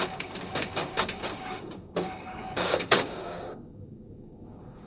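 Desktop printer printing a page and feeding it out: rapid mechanical clicking and whirring that stops about four seconds in.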